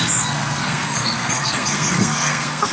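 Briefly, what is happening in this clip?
Backyard hens making low, steady calls.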